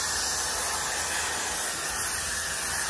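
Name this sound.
hairspray can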